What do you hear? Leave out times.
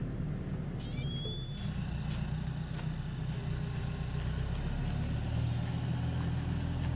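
Forklift engine running and revving as it unloads crates from a flatbed trailer, its pitch rising and falling.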